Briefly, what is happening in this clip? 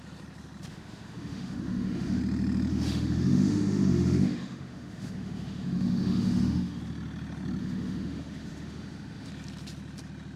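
BMW E39 530d's M57 three-litre straight-six turbodiesel revving in repeated bursts as the throttle goes on and off while the rear-wheel-drive car climbs a snowy dirt track.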